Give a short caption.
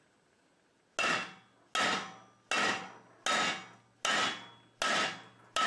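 Hammer pounding a lead ball flat on a steel block, beating it into a disc.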